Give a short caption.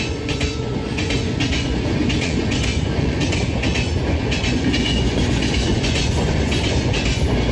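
Indian Railways LHB passenger coaches passing close by at speed: a steady rumble of wheels on the rails with rapid clickety-clack as wheelsets cross rail joints.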